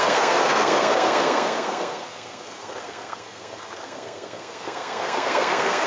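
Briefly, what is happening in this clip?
Heavy sea surf breaking over rocks and concrete tetrapods.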